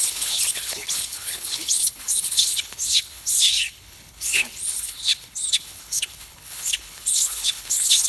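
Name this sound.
monkey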